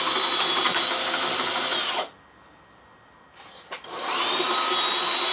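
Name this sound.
drill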